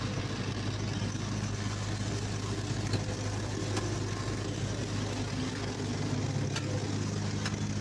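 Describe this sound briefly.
Motor-driven concrete pan mixer running steadily, a low hum under the paddles churning the red coloured top-layer mix for concrete tiles, with a few sharp clicks along the way.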